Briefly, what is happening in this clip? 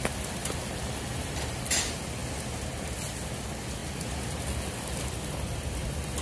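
T-bone steak sizzling on the hot grates of a gas grill: a steady hiss with a few faint pops, over a low rumble of wind on the microphone.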